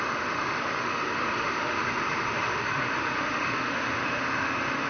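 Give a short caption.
Milling machine running with an end mill taking a light side cut, about five thousandths, along a 1018 steel block: a steady, unbroken machining sound.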